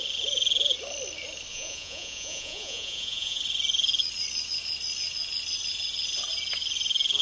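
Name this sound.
insects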